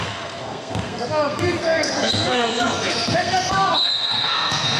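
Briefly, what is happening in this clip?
Basketball game in a gym: the ball being dribbled and bouncing on the hardwood court, with players and spectators shouting and calling out, echoing in the large hall.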